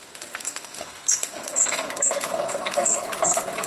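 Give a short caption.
Lump-charcoal fire in a field forge, crackling and popping under a rush of air from a hand-driven blower.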